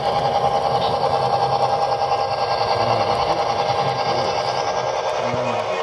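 HO scale model freight train rolling past close by, its wheels on the rails making a steady, rapid, even clatter with a thin whine.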